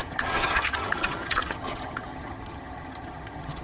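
Hands handling two mirrorless camera bodies, a Sony A7R III and an FX30: light clicks and rubbing of fingers on the bodies, mostly in the first two seconds, then only faint scattered ticks.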